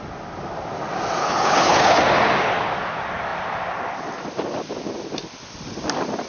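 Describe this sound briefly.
A vehicle passing along the road.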